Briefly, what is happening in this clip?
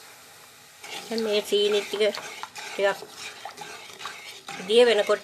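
Sugar and water heating in a non-stick wok, stirred and scraped with a wooden spoon.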